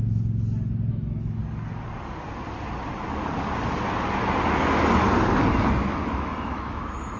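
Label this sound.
car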